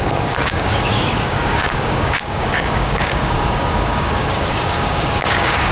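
Several short, sharp clicks or taps at uneven intervals, the loudest about two seconds in and again near the end, over a steady low outdoor rumble.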